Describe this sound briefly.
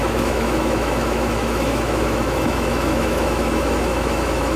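Bryant gas furnace running with its burners lit: a steady rush of gas flame over an even motor hum.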